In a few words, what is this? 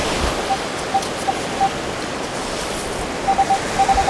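metal detector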